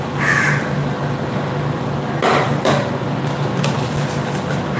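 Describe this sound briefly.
A few short animal calls, like a bird cawing, over a steady low hum, with several sharp knocks or taps.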